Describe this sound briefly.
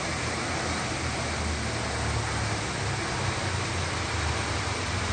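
Steady rush of a park fountain's water spray falling into a pond, with a low, wavering rumble underneath.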